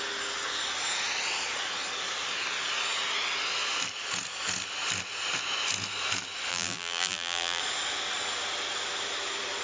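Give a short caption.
Vacuum cleaner running steadily with its hose nozzle in a cat's mouth and paws, the suction rushing with a steady hum. Many irregular knocks and scrapes come from the cat biting and pawing at the plastic nozzle.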